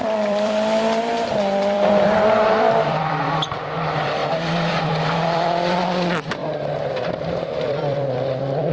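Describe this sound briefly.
Rally car engines revving hard through several passes, the pitch climbing through the gears and dropping sharply on lifts and downshifts, with tyres squealing through corners.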